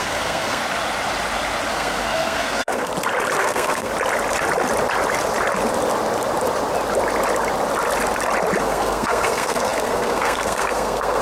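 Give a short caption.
River water running steadily.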